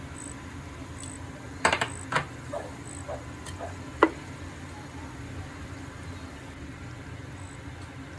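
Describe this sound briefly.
Steady low kitchen hum with a few short, light clicks and knocks from seasoning containers being handled over a bowl of boiled cabbage.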